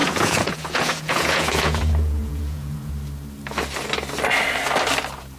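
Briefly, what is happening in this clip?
A large paper plan sheet rustling and crackling as it is handled and unrolled across a workbench, in irregular bursts.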